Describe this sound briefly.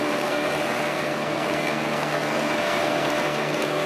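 Riding lawn tractor's engine running steadily as the tractor drives across grass.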